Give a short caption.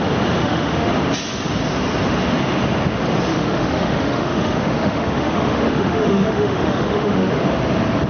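Steady, loud airport apron roar from aircraft and ground equipment.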